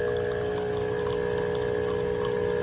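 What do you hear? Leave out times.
Capsule espresso machine's pump humming steadily at one pitch while it brews coffee into a glass mug.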